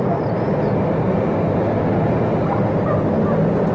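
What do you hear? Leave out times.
Steady city ambience: a continuous low rumble of distant traffic, with faint, short, high bird chirps scattered over it.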